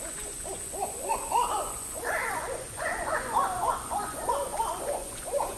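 Owls calling: a rapid string of rising-and-falling hoots, some of them overlapping.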